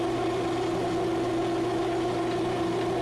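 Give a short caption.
Small bench metal lathe running at steady speed, its motor and drive giving a steady hum and whine, while a small twist drill in the tailstock chuck is fed slowly into the spinning workpiece.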